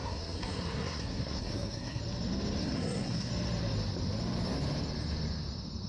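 A car pulling away and driving off: a faint engine note that rises as it accelerates about two and a half seconds in, then fades near the end.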